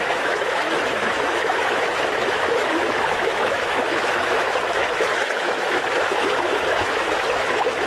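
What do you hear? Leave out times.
Shallow stream water running steadily around the legs and rocks, with splashing as a gutted crocodile carcass is rinsed and scrubbed in the current.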